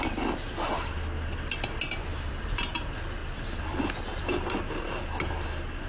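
Steel tyre levers clinking and scraping against a motorcycle's alloy wheel rim as the tyre bead is prised over the rim edge, in irregular short metallic clicks.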